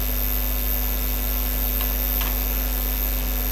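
Steady electrical mains hum on the microphone, with two faint clicks about half a second apart midway through: two computer keystrokes, one deleting a character and one typing the next.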